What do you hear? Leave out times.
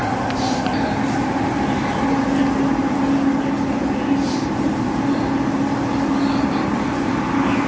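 Class 345 Elizabeth line train running in service, heard from on board.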